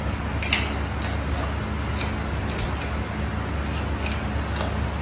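A young macaque chewing and gnawing grilled chicken: scattered sharp clicks and smacks, with one louder click about half a second in, over a steady low hum.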